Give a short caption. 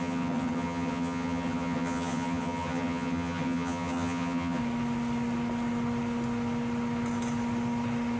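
Steady electric hum of a kitchen appliance switching on and running at one even pitch.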